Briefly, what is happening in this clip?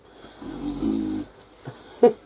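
A woman's non-speech vocal sounds.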